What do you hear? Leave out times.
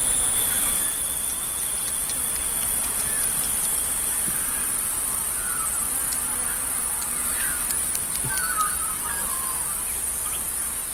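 Insects droning steadily at a high pitch, with a few short bird chirps now and then.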